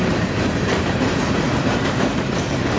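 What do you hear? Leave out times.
Boxcars of a long freight train rolling past at about 18 mph, their steel wheels clicking over the rail joints in a steady, even noise.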